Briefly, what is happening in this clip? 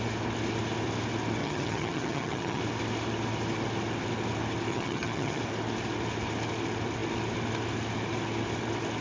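Window air conditioner running, a steady low mechanical hum that holds level throughout.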